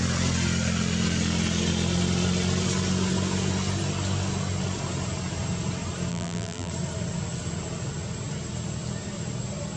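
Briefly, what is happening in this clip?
Motor vehicle engines and road noise.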